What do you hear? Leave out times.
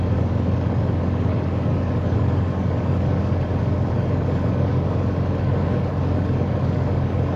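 Steady engine and tyre rumble of a car driving along a gravel road, heard from inside the cabin.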